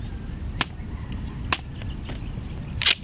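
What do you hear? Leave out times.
Dry driftwood being struck against driftwood to break it up for firewood.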